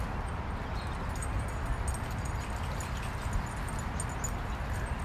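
Outdoor dog-park ambience: a steady low rumble under a faint even hiss, with scattered tiny high clicks and no distinct barking.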